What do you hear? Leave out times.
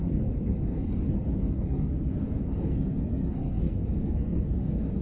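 Steady low rumble of airliner cabin noise, engines and airflow, on the final approach to landing.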